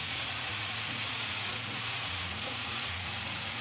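Strips of coypu (nutria) meat frying in a pan, sizzling steadily.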